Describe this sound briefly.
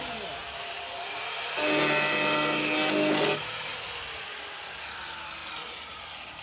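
Electric angle grinder grinding the rusted steel edge of a car's sill.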